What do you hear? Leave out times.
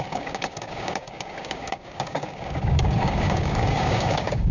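Thunderstorm: steady rain with many sharp ticks and taps of drops, and perhaps hail, striking nearby surfaces.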